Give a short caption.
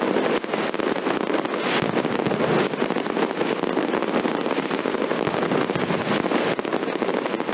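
Mascletà: a dense, unbroken rattle of firecracker bangs, from ground-level batteries and aerial firecrackers bursting overhead.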